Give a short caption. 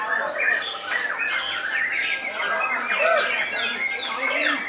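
White-rumped shamas singing: a dense, unbroken stream of overlapping quick whistles and chattering notes from several birds at once.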